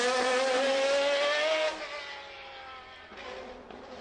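BMW V12 LMR's naturally aspirated V12 racing engine at high revs under acceleration, its pitch climbing slightly. About two seconds in it drops suddenly to a much quieter, lower engine note.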